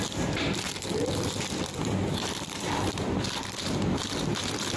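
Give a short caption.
Plastic-wrapped juice boxes and snack packets being handled and shifted about, crinkling and rustling with many small crackles and clicks.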